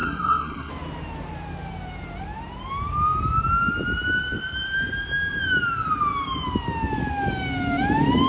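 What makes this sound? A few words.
siren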